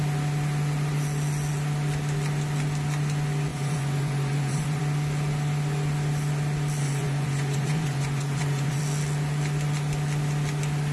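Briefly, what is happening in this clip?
CNC bangle-cutting machine running steadily.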